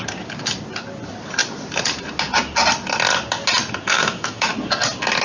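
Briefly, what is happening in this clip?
Irregular light metallic clicks, taps and scrapes of a steel circlip and a hand tool against a gear shaft in a lathe apron, as the circlip is worked along the shaft into position.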